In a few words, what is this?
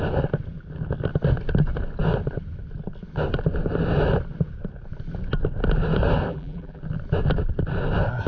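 paddle strokes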